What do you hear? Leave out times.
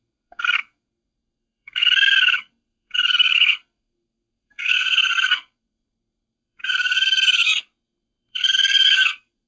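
A weasel calling.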